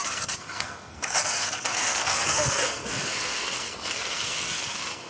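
Brushless electric RC truck (LRP Blast TX) speeding away over paving stones: a noisy rush of knobbly tyres on the stones and motor, loudest for about two seconds from a second in, then fading as it gets farther off.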